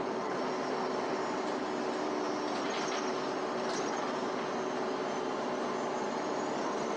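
Cabin noise inside a moving city bus: a steady mix of engine and road noise with a constant hum, and two short knocks about two and a half and three and a half seconds in.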